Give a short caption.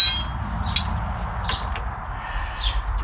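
Steel hand tools clinking and knocking against the suspension's metal mounting plate.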